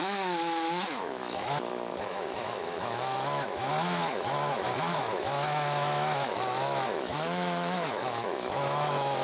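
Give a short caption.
Stihl two-stroke chainsaw revving up and dropping back toward idle again and again as it makes short carving cuts into a birch log.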